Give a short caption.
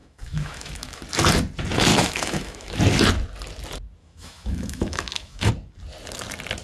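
Crunchy slime full of small polystyrene foam beads being squeezed, folded and stretched by hand, giving quick irregular crackles and sticky pops.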